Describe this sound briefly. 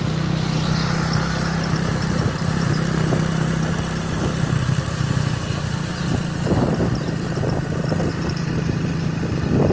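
A motor vehicle engine running with a steady low hum, over street noise.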